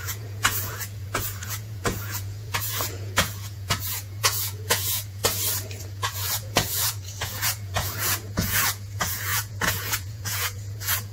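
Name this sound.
paintbrush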